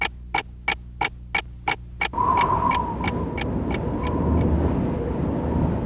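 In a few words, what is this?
ticking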